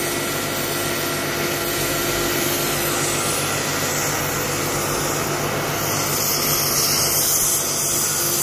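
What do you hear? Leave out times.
Oxy-fuel gas cutting torch running steadily, its flame and cutting-oxygen jet hissing without a break as it cuts through a steel plate.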